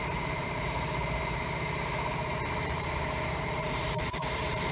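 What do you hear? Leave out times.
Sandblast cabinet's blast gun hissing as compressed air and abrasive spray onto a rusty steel bolt.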